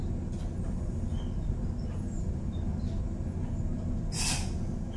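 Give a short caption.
JR 103 series (3550 subseries) electric train standing at a platform, its onboard equipment giving a steady low hum.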